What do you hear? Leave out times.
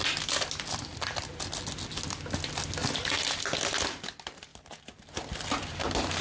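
Dense crackling and crinkling as a hand flexes and works the stiff edges of a freshly cured carbon-fibre-and-epoxy layup and its clear plastic release wrap, loosening the part from the mould.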